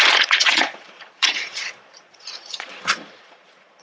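Plastic parts bag crinkling as small gaskets and a washer are taken out of it, then a few faint separate clicks and taps of small metal parts being handled.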